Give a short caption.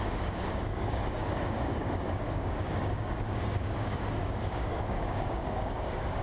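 A freight train of autorack cars rolling past on the track, a steady loud rumble and rattle of wheels on rail with a continuous low hum.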